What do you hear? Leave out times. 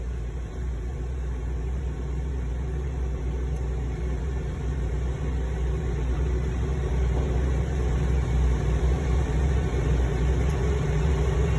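Pushback tug's engine running steadily as it tows an Airbus A320 on a towbar, heard from inside the tug's cab.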